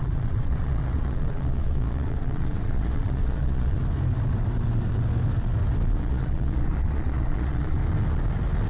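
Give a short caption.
Volkswagen Golf GTI driven fast, heard from inside the cabin: its engine running under load over loud, steady road and wind noise, the engine note shifting in pitch now and then.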